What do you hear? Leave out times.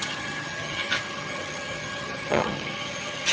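TIG welding arc from a Multipro TIG 200A SA DC inverter welder at about 55 amps on a steel plate, struck in several separate bursts of hissing crackle. A faint steady whine runs underneath.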